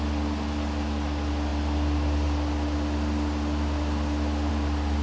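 Steady low hum with two faint steady tones above it and an even hiss, unchanging throughout.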